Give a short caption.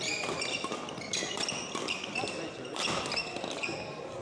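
Badminton rally on a gym court: sharp racket hits on the shuttlecock and footfalls, with many short high squeaks from shoes on the court floor.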